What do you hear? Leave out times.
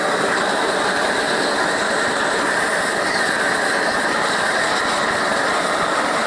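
Large gas blowtorch running at full flame with a steady, loud roar while heating a copper boiler for silver soldering.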